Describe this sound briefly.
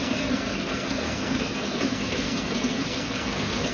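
Saltwater aquarium water circulating: a steady rush of running, splashing water with a low hum under it.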